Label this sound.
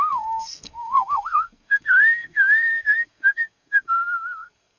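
whistling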